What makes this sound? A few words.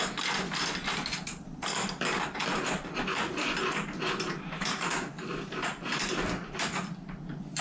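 screwdriver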